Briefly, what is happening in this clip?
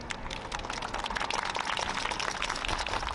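Applause.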